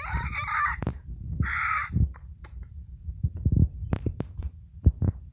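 Irregular low thuds from footsteps and the phone being handled while its holder walks over grass and pavement. Two short calls sound near the start, the first wavering in pitch, the second about one and a half seconds in.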